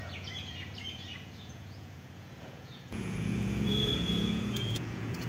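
Outdoor ambience with small birds chirping. About halfway in, the background noise steps up louder, with a short high whistle and then a few sharp clicks.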